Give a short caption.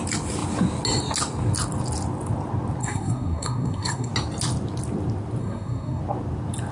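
Close-up eating sounds: soft, scattered clicks of chewing and of fingers picking food off a plate.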